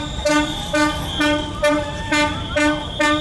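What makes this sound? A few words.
horn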